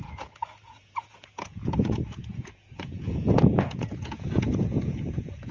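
Scissors cutting into a large plastic bottle: irregular snips, clicks and crackles of the plastic. The sound grows denser and louder in the second half.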